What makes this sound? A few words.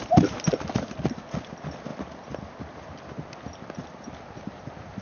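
horse hooves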